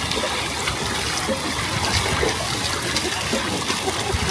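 Water trickling and running steadily in a hand-operated water-play feature, cutting off abruptly near the end.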